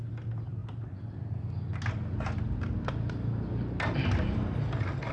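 Scattered light clicks and clacks of test leads, alligator clips and multimeter probes being handled and set down on a wooden table, with a cluster of clicks about three and a half seconds in. A low steady hum runs underneath.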